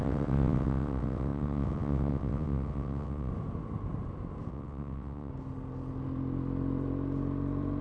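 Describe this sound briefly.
BMW R1200GS boxer-twin engine accelerating through the gears, its pitch climbing in steps.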